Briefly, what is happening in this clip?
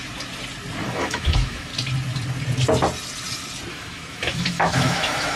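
Water running from a kitchen tap, with dishes and utensils clinking and scattered knocks on the counter.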